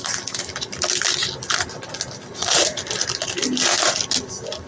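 A hockey card pack's wrapper crinkling and tearing as it is opened by hand, in several short, irregular rustles.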